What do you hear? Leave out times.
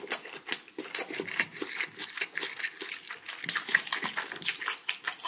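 Close-up wet chewing and lip-smacking of a person eating a mouthful of white rice and raw yellowtail sashimi: many small irregular moist clicks, with a few louder breaths in between.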